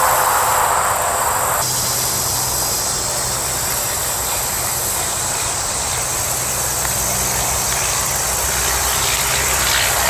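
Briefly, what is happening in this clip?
A steady chorus of chirping insects.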